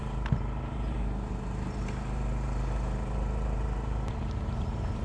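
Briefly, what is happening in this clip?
A small engine running steadily on the boat, a constant even hum.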